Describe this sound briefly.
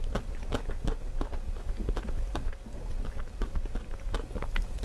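Close-miked biting and chewing of a chocolate-coated ice cream bar with nuts: the hard chocolate shell cracking and crunching in many quick, irregular crackles, over a steady low hum.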